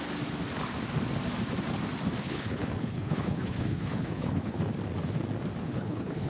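Steady wind buffeting the microphone, over the rush and splash of water from a dragon boat crew's paddles.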